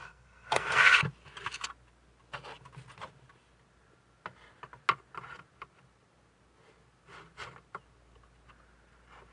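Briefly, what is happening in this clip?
Plastic model kit parts being handled on a desk: irregular scrapes, rubs and light clicks of styrene hull pieces being fitted together.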